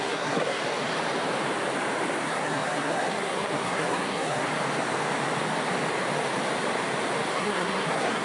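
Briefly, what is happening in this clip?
Small waterfall and rocky stream rushing over boulders into a pool: a steady, unbroken rush of water.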